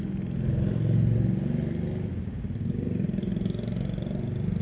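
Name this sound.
vehicle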